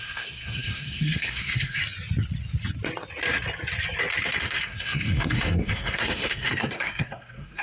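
Old steel bicycle rattling and clattering as it is ridden over a rough, stony dirt road, the clatter thickest about halfway through, with a low rumble of wind on the microphone.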